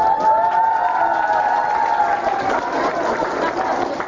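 Audience clapping, with a long, drawn-out voiced call held at one pitch for about three seconds that fades near the end.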